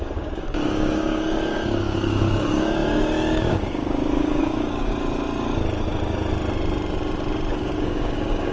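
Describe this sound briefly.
Farm bike engine running at low speed, its pitch rising and falling as the throttle is opened and eased off.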